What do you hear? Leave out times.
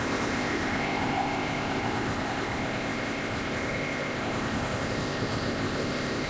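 Rolls-Royce/Snecma Olympus 593 turbojet running on a ground test rig: a loud, steady jet rush with a high whine on top.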